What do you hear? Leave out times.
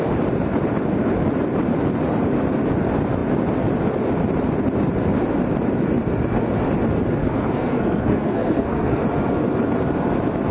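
Kawasaki ZX-6R's inline-four engine running at speed, heard from a mirror-mounted camera under a heavy, steady rush of wind noise, its note gliding up now and then as the throttle opens.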